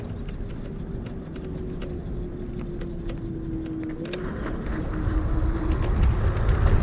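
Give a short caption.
Electric scooter riding: a faint whine from the Kaabo Mantis's dual 1000 W hub motors slowly drops in pitch as the scooter slows.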